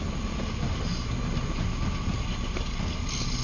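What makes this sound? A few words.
boat engine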